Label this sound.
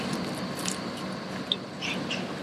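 ambience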